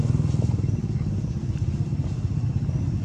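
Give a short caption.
An engine running steadily, with a fast even pulse.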